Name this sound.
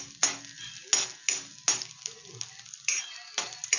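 stirring pan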